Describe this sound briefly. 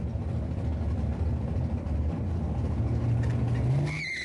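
Drag-racing vehicles rumbling steadily at the starting line.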